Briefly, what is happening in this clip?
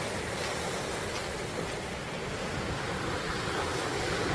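Rough sea surf breaking and washing up a pebble beach, with strong wind buffeting the microphone.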